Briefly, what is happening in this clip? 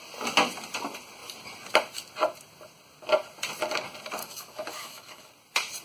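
Scattered light clicks, knocks and rustles of hands working in a pickup truck's engine bay.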